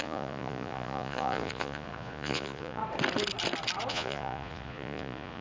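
Indistinct voices of people talking over a steady low hum, with a rapid run of sharp knocks and clicks around the middle.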